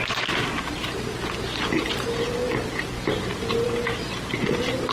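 A man biting into a crispy chicken burger and chewing it: a bite just after the start, then soft, scattered clicks of chewing.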